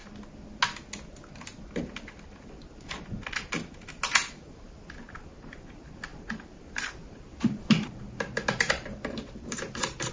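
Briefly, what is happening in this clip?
Irregular small clicks and taps of metal and plastic as the spring battery contacts of an Opus BT-C3100 charger are worked loose from its circuit board and housing, some clicks coming in quick runs.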